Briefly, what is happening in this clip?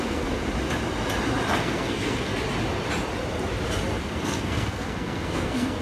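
Container freight wagons rolling past close by: a steady, loud rumble of steel wheels on rail.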